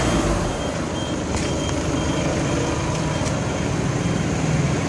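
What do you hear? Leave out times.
A motor vehicle engine running.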